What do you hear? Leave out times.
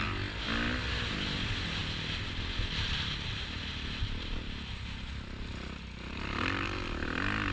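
Motocross bike engine revving up and down as the rider races, the pitch rising and falling again and again through shifts and turns. It is heard from a helmet-mounted camera, with a steady rushing haze and scattered short knocks and clatter underneath.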